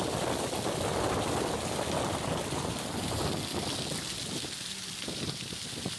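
Wind buffeting a phone microphone over the wash of breaking surf, a rough, steady noise that eases a little about four seconds in.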